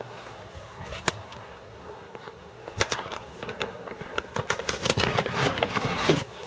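Handling noise from a handheld camera being fumbled close to its microphone: scattered sharp clicks and rustles that thicken into a dense run about two and a half seconds in.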